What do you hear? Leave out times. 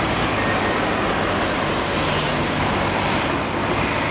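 Mercedes-Benz Citaro city buses driving past in street traffic, their engines rising and falling in pitch as they pull away and slow.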